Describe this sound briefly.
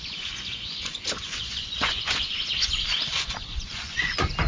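Small birds chirping and twittering in quick short notes, with a few sharp knocks scattered through.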